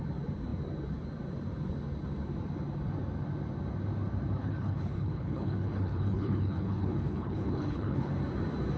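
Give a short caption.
Electric rack train of the Gornergrat Railway running downhill.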